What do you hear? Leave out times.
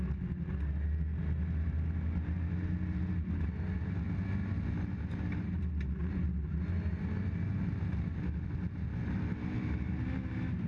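Toyota Corolla GT rally car's engine heard from inside the cabin, running hard at high revs. Its pitch rises and drops several times with throttle and gear changes, over steady tyre and road noise.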